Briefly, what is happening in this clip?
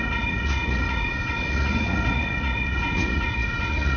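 Double-stack intermodal container cars rolling past close by: a steady, dense rumble of steel wheels on rail, over a constant high-pitched whine.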